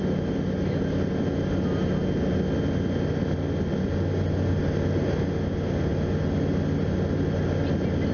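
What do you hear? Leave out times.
Skyranger Classic microlight's engine and propeller running steadily in flight, heard from inside the cockpit.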